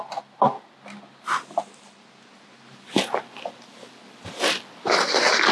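Scattered light taps and clicks of a thin rod being fitted into the holes of a hard-shell rooftop tent. About four and a half seconds in, a denser rustling of tent fabric starts.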